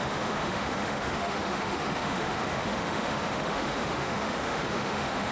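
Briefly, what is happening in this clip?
Helicopter in flight heard from inside the cabin: a loud, steady rush of engine and rotor noise with a constant low hum underneath.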